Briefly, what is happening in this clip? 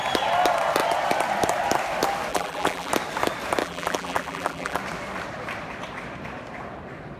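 Crowd applauding and cheering in a large hall.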